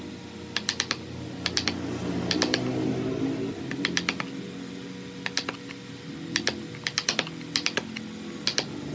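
Wood chisel being struck with a mallet, cutting into a wooden board: sharp taps in quick groups of two to four, about once a second.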